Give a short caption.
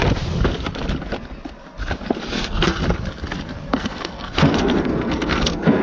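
Close handling noise as a box of shotgun shells is picked up and handled: rustling and scraping with scattered sharp clicks and knocks.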